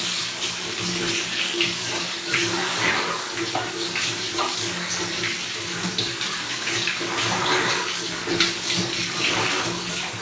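Shower spray running steadily and splashing onto a person's head and body as he rinses off soap, with a steady low hum underneath.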